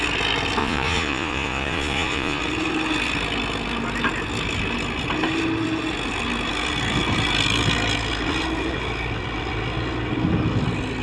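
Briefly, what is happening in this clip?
Diesel engine of a JCB tracked excavator running steadily, with a few small knocks and slight shifts in engine note.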